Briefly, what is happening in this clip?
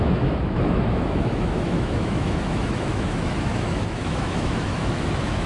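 Water rushing over a waterfall and through rocky stream cascades: a loud, steady rush.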